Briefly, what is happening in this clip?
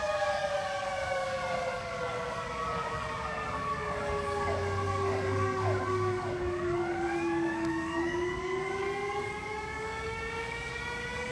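Emergency sirens sounding together.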